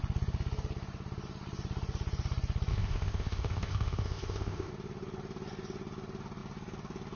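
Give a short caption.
Engine-driven mobile circular sawmill running.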